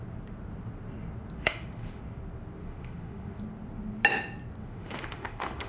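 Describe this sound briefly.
Objects being handled: a single click.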